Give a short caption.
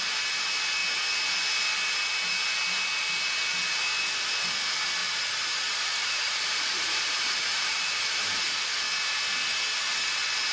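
Steady whine of electric machinery over an even hiss.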